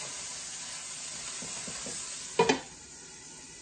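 Lobster tails sizzling in butter in a skillet, a steady frying hiss. About two and a half seconds in, a lid clanks down on the pan and the sizzle goes on quieter and muffled under it.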